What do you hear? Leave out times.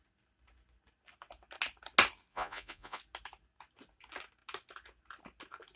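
Clear plastic blister pack being flexed and pried open by hand: a run of crackles and clicks.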